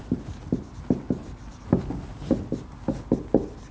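Marker pen writing on a whiteboard: about a dozen short, irregular strokes and taps as symbols are written.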